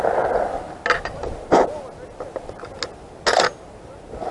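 The fading echo of a shotgun blast rolls off over the field, followed by a few sharp mechanical clacks as the shotgun is lowered and handled, the loudest a quick double clack near the end.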